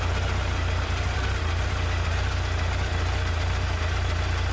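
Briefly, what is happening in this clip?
Honda CB1300's inline-four engine idling steadily. After a short break, the same kind of idle comes through a Hurric aftermarket silencer.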